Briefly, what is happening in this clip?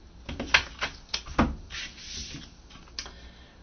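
Tarot cards being shuffled and handled: scattered soft snaps and rubs of card stock.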